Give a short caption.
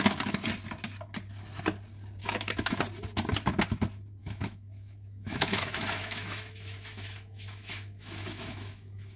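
Paper flour bag crinkling and rustling in several bursts as flour is shaken out into a stainless steel mixing bowl, over a steady low hum.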